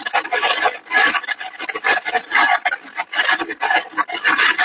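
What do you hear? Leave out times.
Wind rushing through an open car window at speed, heard inside the cabin.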